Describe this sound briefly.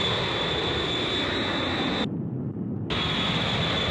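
Loud, steady machine rumble with a high whine over it, like heavy machinery or an engine.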